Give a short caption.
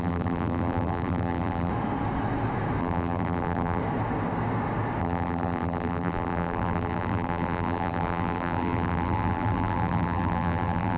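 Steady drone of an A-10 Thunderbolt II's twin TF34 turbofan engines and rushing air, heard inside the cockpit in flight.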